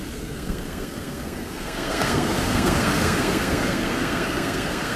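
Sea waves washing onto the beach, with wind on the microphone. A wave surges in about one and a half seconds in and slowly fades.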